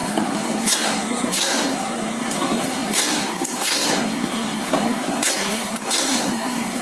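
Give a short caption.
Automatic bottle filling and capping machine running.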